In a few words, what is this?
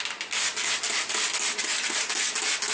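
hair combing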